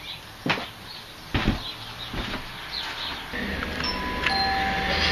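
Doorbell ringing as its wall-mounted push button is pressed: a sustained ring of about two seconds that starts a little after halfway. Two short thuds come before it.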